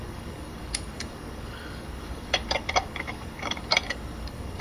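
Light metal clicks and taps from a 10 mm socket on an extension being fitted onto and turned on a bolt by hand, coming in a few short irregular clusters.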